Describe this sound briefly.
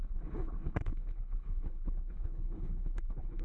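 Wind buffeting the microphone of an action camera mounted on a surfboard's nose, over rushing surf, with many sharp knocks and splashes.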